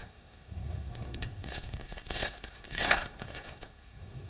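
Trading cards and plastic card holders being handled: a run of short rustles, slides and small clicks, loudest about three seconds in.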